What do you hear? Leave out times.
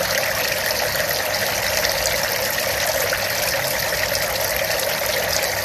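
Water falling in thin sheets from the stacked trays of a tiered cascade fountain, splashing steadily into a round basin below.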